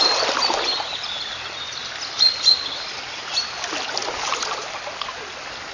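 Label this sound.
river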